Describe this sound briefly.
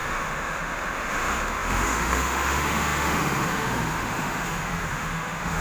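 Farm machinery running.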